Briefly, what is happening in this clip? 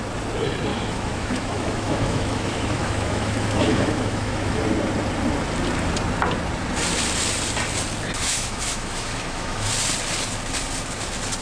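Soup bubbling in a large pot with a steady hiss while it is stirred and ladled out, with scrapes and clinks of the ladle and containers now and then.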